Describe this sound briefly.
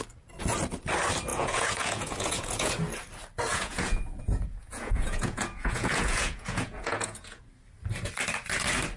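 A putty knife scraping and prying up the top layer of rotten, water-soaked plywood flooring in repeated noisy strokes with short gaps between them.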